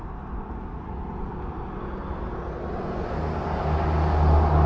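A motor vehicle passing on the road beside the lot: a steady rushing noise grows gradually louder, and a low engine hum joins it a little over halfway through.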